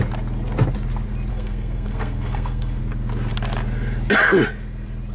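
Car engine idling, heard from inside the cabin as a steady low hum with a few light clicks. About four seconds in there is a brief louder sound, after which most of the engine hum drops away.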